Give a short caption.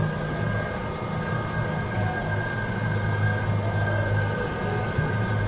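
A steady low mechanical hum with a faint high-pitched whine over it, like a fan or small motor running.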